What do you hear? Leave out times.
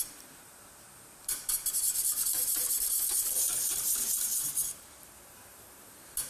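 Wire whisk rapidly scraping and clinking against the inside of a stainless steel saucepan as a milk-and-cream mixture is stirred while it heats toward the boil. It comes in four bouts with short pauses between them.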